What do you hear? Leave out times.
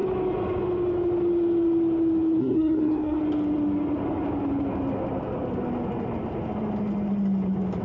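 Cabin noise of a Velocity S-FG's 180-horsepower pusher engine at idle on the landing rollout.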